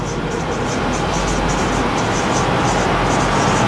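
Marker pen writing on a whiteboard: a steady faint rubbing with short, high squeaks at the pen strokes, several a second.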